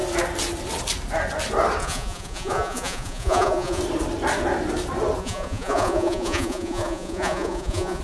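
Labrador puppy whining: several drawn-out, wavering whines one after another, with light clicks and ticks between them.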